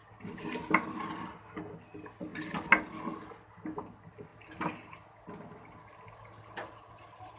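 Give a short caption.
A spatula stirring vegetable pieces through wet masala in an aluminium pot: repeated wet, squelching strokes with sharp clicks of the spatula against the pot.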